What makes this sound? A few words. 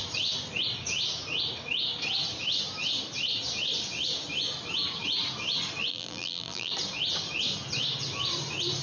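bird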